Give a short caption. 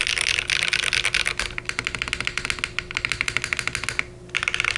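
Continuous fast typing on a Cycle 8 gasket-mounted mechanical keyboard with HMX Ice Cendol switches, GMK Lime keycaps and a polycarbonate plate, no foam: a dense stream of clacky keystrokes broken by a few short pauses, with the spacebar hits sounding sharp.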